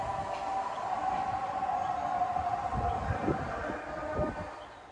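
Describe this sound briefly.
Electric motor of a Volkswagen Tiguan Allspace's panoramic glass sunroof running as the glass panel tilts up and slides open: a steady whine.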